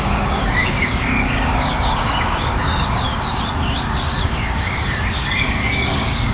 Soundscapes > Nature
20250611 6h Marata de matí
Recording of a dawn ambience in Marata, right where I used to live. That day I woke up early to capture morning sounds including a relatively quiet dawn chorus, but which includes multiple species. Shortly after the recording was made, I moved into a new place, so I wanted to get the recording done before I left. The recording was made on 11/6/2025, at around 6h.
Marata, spring, dawn-chorus, dawn, ambience, field-recording, birds, nature